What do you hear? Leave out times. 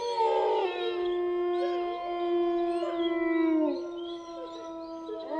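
Several canines howling together, long overlapping notes at different pitches that slide slowly up and down, like a pack chorus.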